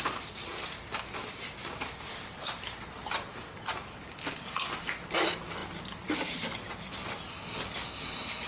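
Several people biting into and chewing Pringles Wavy potato chips: scattered, irregular crisp crunches, a few louder ones in the middle.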